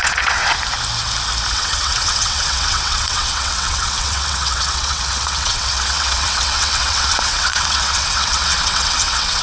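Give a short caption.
Pot of diced potatoes in water just coming to a simmer on campfire embers: a steady fizzing hiss.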